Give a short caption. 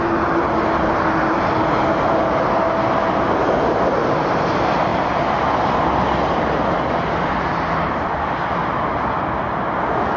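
Steady motorway traffic: lorries and cars passing, with continuous tyre roar and engine rumble.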